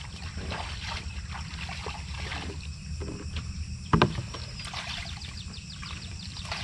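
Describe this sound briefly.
Water sloshing and splashing, with irregular knocks and handling sounds.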